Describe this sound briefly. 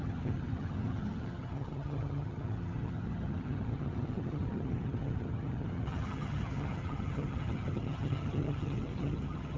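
Diesel engines of a CAT 320 excavator and a Scania dump truck running under load while the truck's raised bed tips out its soil. The engine note shifts up and down, with several abrupt changes.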